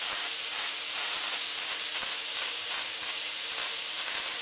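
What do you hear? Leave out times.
Homemade Tesla coil running and throwing sparks from its topload.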